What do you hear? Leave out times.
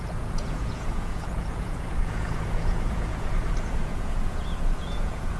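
Wind buffeting the microphone: a low rumble that rises and falls in gusts.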